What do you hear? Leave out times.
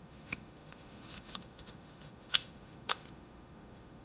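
Paper and thin card being handled.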